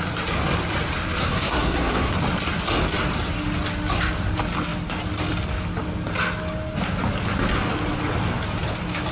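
High-reach demolition excavator working on a concrete building: its engine runs steadily under an irregular clatter of knocks as its jaws crush the concrete and chunks fall. The sharpest knocks come about one and a half and two and a half seconds in.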